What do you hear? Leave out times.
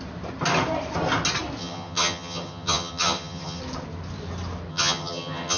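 A metal spatula clanking and scraping against a one-handled steel pan as beef is stir-fried in it: about eight sharp, irregular knocks.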